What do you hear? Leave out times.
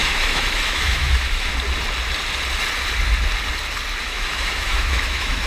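Rushing, churning tidal white water around a sea kayak, with wind buffeting the microphone in low gusts.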